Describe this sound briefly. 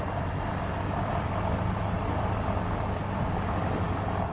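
The Diamond Katana DV20's four-cylinder Rotax 912 engine and propeller running steadily at low power while taxiing, heard from inside the cockpit.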